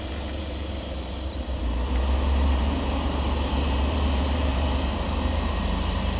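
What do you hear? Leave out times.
Diesel shunting locomotive's engine running steadily.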